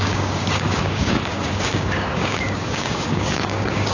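Footsteps of a person walking, soft irregular knocks about two a second, over a low steady hum.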